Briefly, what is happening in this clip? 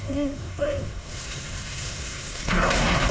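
Fennel wedges frying in sunflower oil in a deep sauté pan, sizzling.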